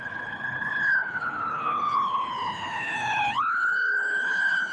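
Police car siren wailing: a high tone that holds, slides slowly down for about two and a half seconds, then sweeps sharply back up about three and a half seconds in and holds again, over a steady background of road noise.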